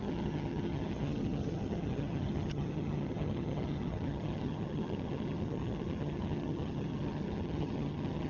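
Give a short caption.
Steady rushing of water pouring from a concrete spillway pipe and splashing into a creek pool.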